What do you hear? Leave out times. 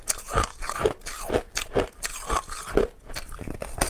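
A person biting and chewing hard white ice, a steady dense run of sharp crunching cracks as the ice breaks between the teeth.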